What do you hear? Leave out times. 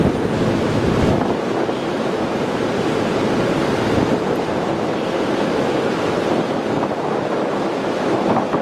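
JR East E233 series 5000 electric train rolling slowly along the platform and coming to a stand, heard as a steady rumbling noise under wind buffeting the microphone.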